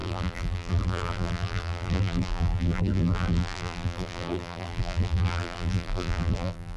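Wind buffeting the microphone in uneven low rumbling gusts, over water lapping and splashing around a moving kayak.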